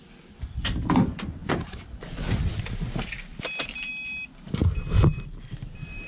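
Getting into a Subaru car: keys jangling, handling clicks and knocks, and the car's warning chime beeping on and off from about three and a half seconds in. Near the end the driver's door is pulled shut with a loud thump.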